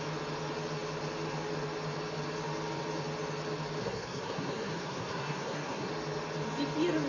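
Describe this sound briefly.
Electric stand mixer running steadily at high speed, a constant motor whine with a few fixed hum tones, whipping fruit purée with egg white for marshmallow.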